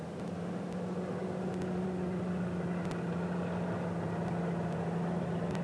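Engines of old saloon stock cars running steadily at idle as they line up for a race start, a steady low drone.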